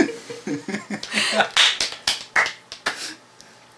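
Brief, scattered clapping from a few listeners, about five separate sharp claps over a second and a half, the first the loudest, acknowledging the end of a poem. Soft murmuring comes before the claps.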